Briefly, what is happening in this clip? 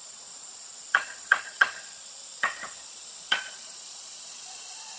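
Steady, high-pitched chorus of insects such as cicadas or crickets.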